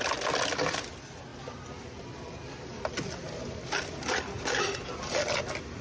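Ice cubes clattering out of a soda fountain's ice dispenser into a paper cup for about a second at the start, followed a few seconds later by several scattered clatters and knocks.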